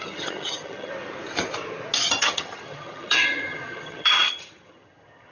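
Stainless steel tumblers clinking and knocking as steamed cakes are tapped out of them onto a steel plate: a handful of sharp metallic knocks, one about three seconds in ringing briefly.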